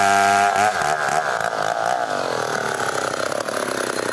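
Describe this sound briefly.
New West 707 two-stroke chainsaw ripping a squared log lengthwise along the grain.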